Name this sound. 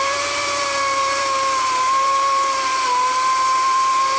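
chainsaw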